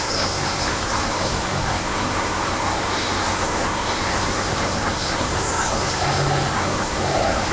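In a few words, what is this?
birds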